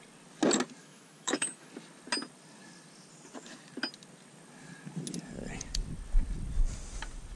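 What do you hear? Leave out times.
Metal hand tools clinking: a socket and extension being handled and fitted onto the lower-unit bolts of an outboard.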